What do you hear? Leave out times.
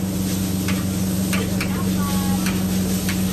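Metal spatula scraping and clanking against a wok in quick, irregular strokes as noodles are stir-fried, with the food sizzling in the hot oil. A steady low hum runs underneath throughout.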